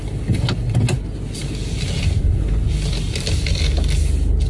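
Steady low rumble like a car cabin, with two or three sharp knocks about half a second in.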